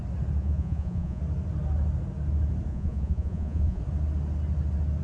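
Steady low rumble of a passenger ferry's engine running underway.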